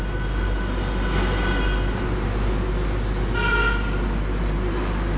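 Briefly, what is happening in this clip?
A steady low rumble.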